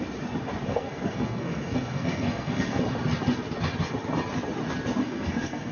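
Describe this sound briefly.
Passenger coaches of an Indian Railways express (LHB stock) rolling past at trackside.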